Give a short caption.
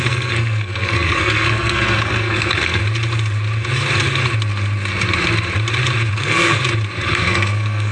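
Lightning sprint car's engine heard from on board.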